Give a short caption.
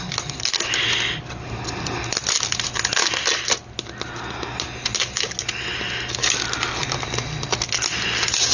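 Tight plastic shrink wrap and seal strips being picked at with fingernails and peeled off a plastic toy capsule ball: irregular crinkling and tearing in short bursts.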